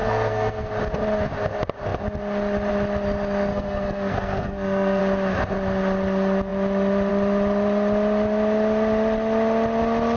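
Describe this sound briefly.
Nissan Skyline GT-R R33's twin-turbo RB26DETT straight-six running hard at track speed.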